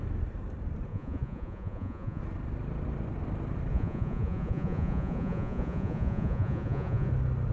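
Motorcycle engine running steadily while riding, heard from the bike itself, with road and wind noise. Just after the start there is a brief rush as an oncoming car passes close alongside.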